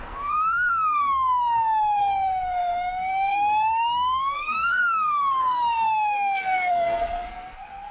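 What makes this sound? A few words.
siren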